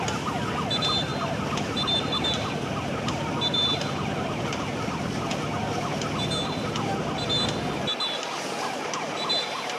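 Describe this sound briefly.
A boat engine runs steadily under a fast, warbling, siren-like tone.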